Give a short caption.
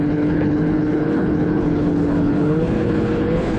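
Arctic Cat snowmobile engine running steadily under way, heard from the sled itself.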